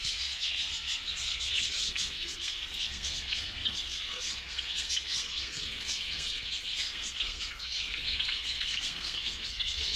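A flock of Java sparrows chirping without a break, many short overlapping chip notes from several birds at once.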